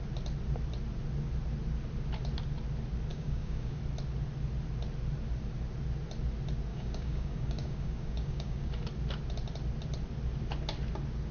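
Irregular clicks of a computer mouse and keyboard, sometimes several in quick succession, over a steady low hum.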